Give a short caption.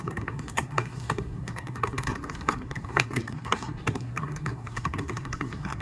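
EO87 mechanical keyboard being typed on: a continuous, fast stream of keystrokes from switches fitted with SPRiT Complex 78c springs, mounted on a copper plate with a soft white silicone foam layer. A few keystrokes stand out louder than the rest.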